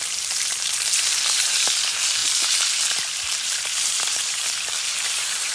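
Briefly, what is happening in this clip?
Lamb rib chops sizzling in hot oil in a frying pan over a campfire, a steady hiss.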